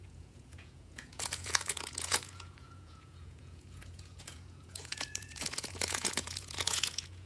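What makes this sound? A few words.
plastic packaging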